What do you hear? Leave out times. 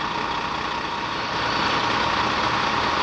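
Diesel engine of a parked fire engine idling close by: a steady, loud engine noise with no break.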